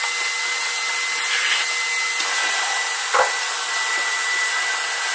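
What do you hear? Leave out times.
Shop vac running steadily with a thin, high motor whine as it vacuums the floor of a car, with a few light knocks.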